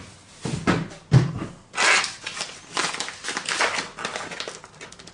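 Food packaging crinkling and rustling as it is handled, in irregular bursts, with a single dull knock about one and a half seconds in.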